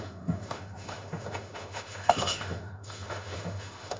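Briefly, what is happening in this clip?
Hard moulded plastic high-chair seat shell being handled and turned over, giving scattered sharp plastic knocks and clicks with rustling handling noise in between.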